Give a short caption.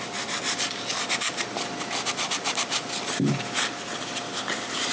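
Hands handling pieces of leather and a plastic seat-belt buckle on a table: soft rubbing and rustling with scattered light clicks and several louder knocks, over a faint steady hum.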